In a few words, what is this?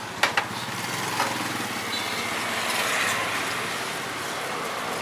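traffic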